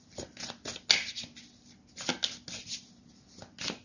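A deck of tarot cards being shuffled by hand: a quick, irregular run of soft card clicks and slides, coming in clusters with short pauses.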